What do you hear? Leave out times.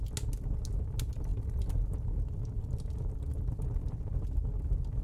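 Wood fire burning in a fireplace: a steady low rumble of the flames with sharp crackles and pops from the burning logs at irregular intervals.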